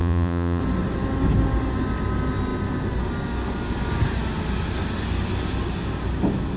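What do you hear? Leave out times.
Heavy dump truck diesel engines running while the trucks tip their beds to dump soil, with a few knocks and short bursts of air hiss.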